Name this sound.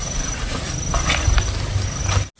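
insect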